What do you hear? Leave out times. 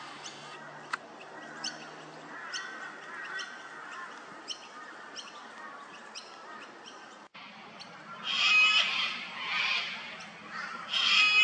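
Background of small birds chirping.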